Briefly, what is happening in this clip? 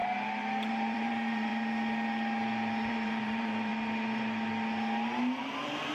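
Ninja Creami ice cream maker's motor spinning up and running steadily with a whine as its blade churns a frozen pint.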